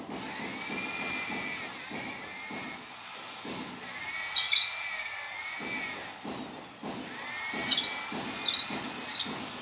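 Handheld electric drill boring overhead into the top of a steel trellis-door frame, run in three bursts with the motor whine dipping in pitch under load and stopping near the end.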